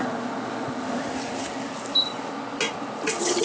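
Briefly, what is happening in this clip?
Boiled gailan and its hot blanching water poured from a pot into a stainless steel colander, the water splashing and draining through.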